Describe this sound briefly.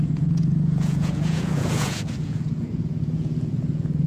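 A steady low engine-like hum throughout.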